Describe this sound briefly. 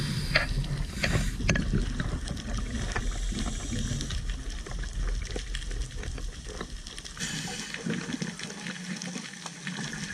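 Muffled underwater ambience heard through a sealed GoPro housing.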